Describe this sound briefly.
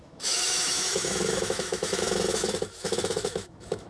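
Cordless drill driving screws into a truck's steel door frame.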